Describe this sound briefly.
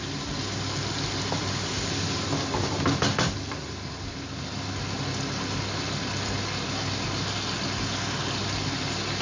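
Onion, ginger-garlic and spice masala sizzling in oil in a nonstick frying pan while it is stirred with a wooden spatula, being fried down before the chicken is added.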